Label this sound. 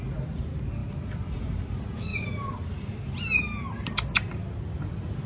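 kitten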